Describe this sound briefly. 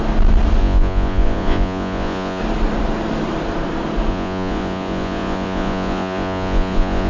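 Hanging-roller concrete pipe machine running, its steel pipe mould turning on the roller shaft: a loud, steady low rumble with a steady motor hum over it.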